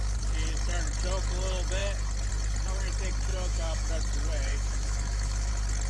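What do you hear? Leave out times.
1980 Chevy K20's 292 straight-six running at a steady idle, warming up after a cold start on the manual choke with the choke pushed partly in.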